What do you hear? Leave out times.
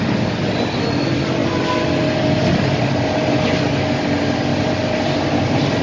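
A steady mechanical hum of a motor or machine running, with a few constant tones over a noisy background.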